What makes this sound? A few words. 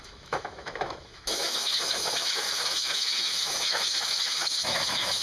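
air blow gun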